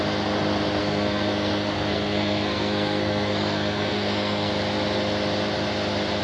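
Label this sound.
wood chipper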